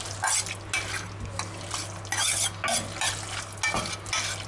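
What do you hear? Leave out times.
A wooden spoon stirring and scraping minced-beef ragù in an enamelled cast-iron pan while it sizzles, with a metal fork clinking and scraping inside a small metal bowl.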